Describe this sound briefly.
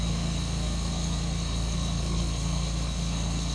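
Tru-Cut sawmill running steadily under its engine, with a steady high whine above the engine's drone.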